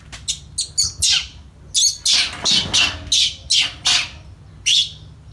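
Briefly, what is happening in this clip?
Baby monkey squealing.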